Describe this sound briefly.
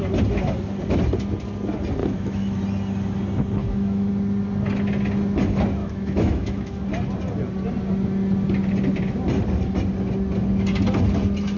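Mercedes-Benz Econic refuse lorry with a Geesink rear-loader body running with a steady hum as its hydraulic lift tips an 1100-litre wheeled bin into the hopper.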